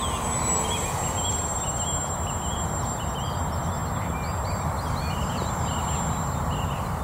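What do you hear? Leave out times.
Electric RC model plane (Durafly EFXtra) flying overhead: a thin, high, steady motor whine over a low background rumble.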